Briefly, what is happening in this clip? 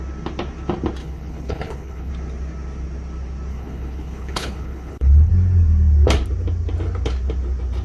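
Scattered light clicks and taps of wooden handle scales, pins and clamps being handled over a low steady hum.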